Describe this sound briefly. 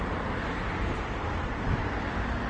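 Steady road traffic noise from cars and minibuses passing on a busy road.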